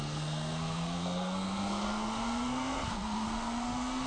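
BMW K1600B's inline-six engine revving up under hard acceleration in the low gears, its note climbing steadily, then dropping sharply at a quick upshift about three seconds in and climbing again to a second upshift near the end.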